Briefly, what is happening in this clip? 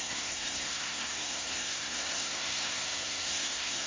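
Marinated prawns sizzling in hot mustard oil in a wok: a steady frying hiss.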